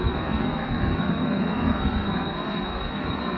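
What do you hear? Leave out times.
Wind rumbling on the microphone over a steady hiss, with a thin steady high-pitched tone running underneath.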